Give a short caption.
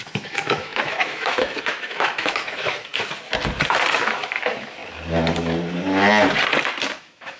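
Plastic packaging bags crinkling and rustling as a boxed blender is unpacked.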